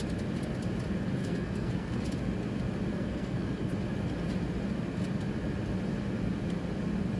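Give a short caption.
Steady cabin roar of an Airbus A380 airliner in cruise, a deep even rush of engine and airflow noise.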